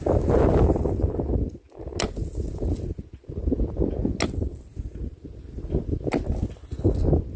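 Pickaxe blows into hard, stony dry ground: three sharp cracks about two seconds apart, with loosened earth and stones scraping between the blows.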